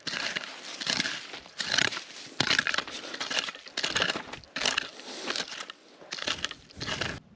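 Loud crunching rustles in an even rhythm, about two a second, cutting off abruptly near the end.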